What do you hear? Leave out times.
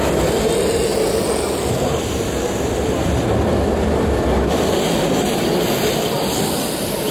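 Steady hall noise of RC drift cars running on an indoor track, mixed with the general hubbub of a busy exhibition hall.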